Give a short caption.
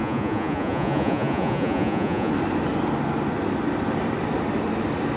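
Helicopters flying past in a line, a steady drone of rotors and engines with a low hum.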